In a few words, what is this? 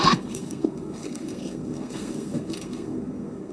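paper rustling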